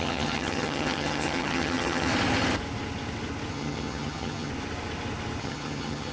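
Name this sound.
truck engine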